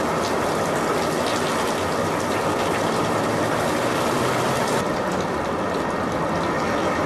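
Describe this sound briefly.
Heavy rain pouring down on a paved street, a dense steady hiss of downpour that shifts abruptly in tone a couple of times.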